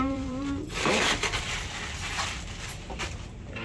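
A held sung "ta-da" note that ends under a second in, then rustling of tissue paper and light handling of a cardboard gift box, loudest about a second in.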